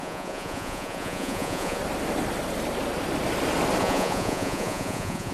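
Ocean waves breaking on the shore: a steady wash of surf that swells to its loudest about three and a half seconds in, then eases slightly.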